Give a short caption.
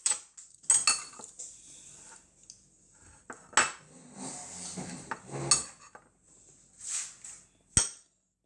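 Metal chopsticks and a metal spoon clinking and scraping against ceramic bowls and plates in scattered runs of sharp taps.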